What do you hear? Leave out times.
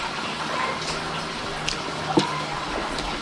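Close-up wet chewing and mouth sounds of a person eating stuffed bitter melon, with small scattered clicks.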